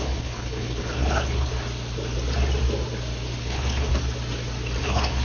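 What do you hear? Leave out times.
A 150-gallon reef aquarium running: a steady low hum of its pumps, with water trickling and splashing softly.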